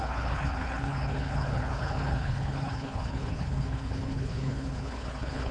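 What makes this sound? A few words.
engine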